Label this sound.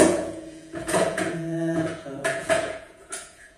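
dishes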